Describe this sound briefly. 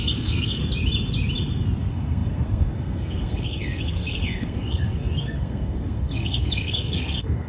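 A songbird sings three short phrases of quick, repeated down-slurred notes.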